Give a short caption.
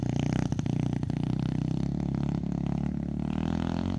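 X-Pro Storm 125cc pit bike's single-cylinder four-stroke engine, freshly fitted with a big bore kit and race head, running as the bike rides away and gradually getting quieter.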